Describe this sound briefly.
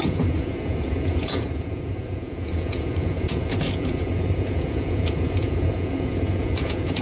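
Scattered sharp metal clicks and clinks as a socket tool works a water heater's pressure-relief valve loose.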